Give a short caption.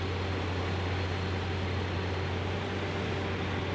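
Steady diesel engine drone from heavy track-work machinery.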